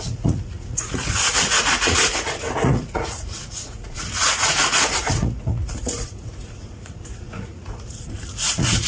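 Kitchen knife slicing through leeks onto a wooden chopping board: quick strokes in several bursts, with a quieter stretch about six to eight seconds in.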